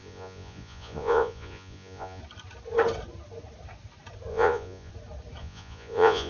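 Hand-cranked automaton mechanism giving a short, pitched squeak about every second and a half as its crank is turned.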